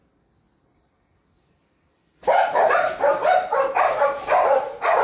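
Dogs in kennels barking loudly and rapidly, about three barks a second, starting suddenly about two seconds in. This is excited barking at the prospect of being taken out.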